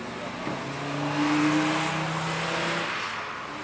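A car engine running at a steady speed as the car goes past, swelling to its loudest about one and a half seconds in and then fading, with tyre and road hiss.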